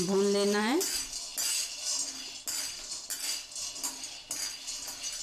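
Steel ladle scraping and clinking against a steel kadhai, stirring peanuts that are being dry-roasted without oil, with the peanuts rattling across the pan. The strokes come about twice a second.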